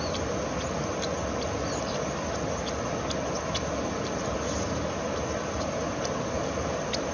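Steady rush of a fast-flowing river, with scattered small sharp clicks and smacks from someone chewing and tearing roasted duck meat.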